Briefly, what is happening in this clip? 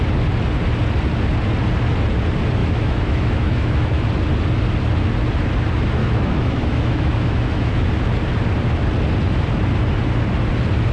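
Steady rush of airflow over a wing-mounted camera, with the even drone of the single-engine floatplane's propeller engine beneath it.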